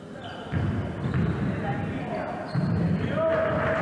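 A basketball bouncing a few times on a hardwood gym floor, with players' voices echoing in the gym.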